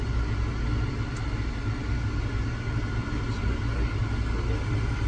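Steady low mechanical rumble, an even engine-like drone with no sudden sounds.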